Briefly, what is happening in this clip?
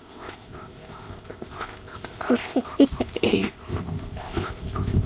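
Two dogs at rough play.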